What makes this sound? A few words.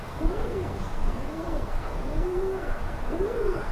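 animal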